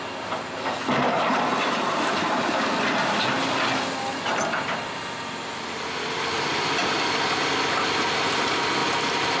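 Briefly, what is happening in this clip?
Cat 336E excavator's diesel engine running as the machine travels on its steel tracks, with track clanking and a few sharp knocks.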